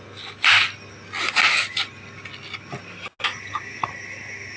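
Kitchen knife knocking down onto a plastic cutting board while slicing tomato: a few sharp taps, the two loudest about half a second and one and a half seconds in. Then only faint room tone with a thin steady tone.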